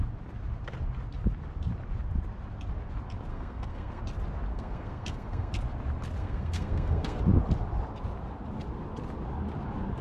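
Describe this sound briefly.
Traffic on a city street: cars driving by.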